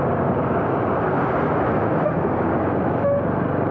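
Motorcycle riding through standing floodwater: a steady rush of wind, tyre spray and engine noise. A brief high note sounds about three seconds in.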